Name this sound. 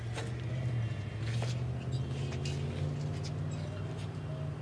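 vehicle engine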